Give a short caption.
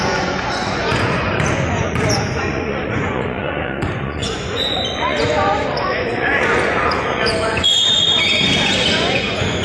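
Basketball being dribbled and bounced on a hardwood gym floor during a game, repeated thuds echoing in the large hall, mixed with indistinct shouts and chatter from players and spectators.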